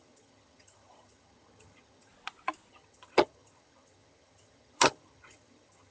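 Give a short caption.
Sharp clicks and knocks from a freshly lubricated and calibrated Aiwa LX-11 fully automatic turntable as a record is set on the platter and its front-panel buttons are pressed.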